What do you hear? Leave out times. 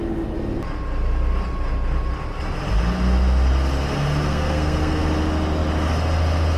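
12-valve Cummins inline-six turbo diesel running on a chassis dyno, with its rear wheels turning the rollers.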